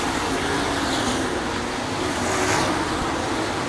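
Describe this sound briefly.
A field of 410 sprint cars racing on a dirt oval. Their 410-cubic-inch V8 engines run hard, several at once, the pitch rising and falling as the cars pass.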